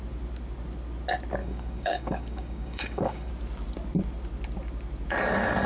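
A man gulping a drink from a glass mug in several separate swallows. After the swallows comes a long, raspy sound from the throat lasting about a second and a half, burp-like, after drinking.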